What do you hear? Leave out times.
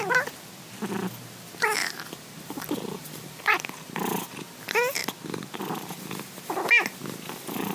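Domestic cats.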